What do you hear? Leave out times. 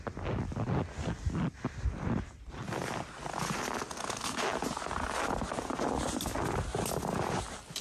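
Footsteps in deep snow, a steady walking rhythm of repeated crunching steps.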